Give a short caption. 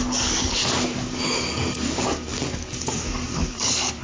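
English bulldog and boxer nosing around a plush dog bed: sniffing and noisy breathing in short irregular strokes, mixed with rustling of the bed's fabric as the bulldog digs and turns in it.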